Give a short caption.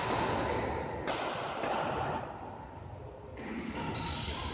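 Badminton rally: rackets striking the shuttlecock in several sharp hits, with players' footwork on the wooden court between them.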